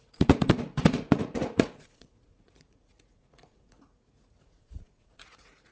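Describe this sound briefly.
Steel C-clamps being placed and tightened on a wooden bending form that holds laminated wood strips: scattered knocks of metal on wood.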